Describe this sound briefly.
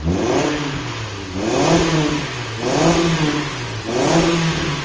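Mitsubishi Lancer 2.0's four-cylinder engine revved through a newly fitted 'saxophone' rear exhaust muffler.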